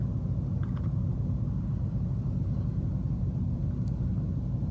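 Steady low rumble of wind buffeting the microphone, with a faint click about four seconds in.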